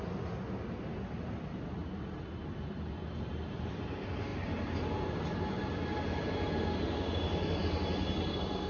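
Capitol Corridor bilevel passenger train rolling past at low speed as it pulls out, a steady rumble of wheels on rail over a low diesel hum, with its Siemens Charger diesel locomotive going by near the end. Thin high squeal of wheels on rail comes in from about halfway through.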